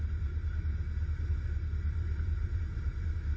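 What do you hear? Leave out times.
Steady, loud cabin drone inside a small single-engine propeller plane in flight: the engine and propeller running with airflow noise, unchanging throughout.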